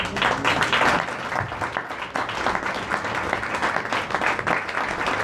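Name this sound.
applause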